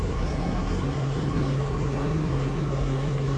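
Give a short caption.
Helicopter engine and rotor noise heard from the cabin, a loud, steady drone with a constant low hum.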